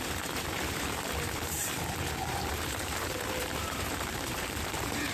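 Steady rain falling on a wet, puddled tiled terrace, with a few short sharp ticks of drops or knocks.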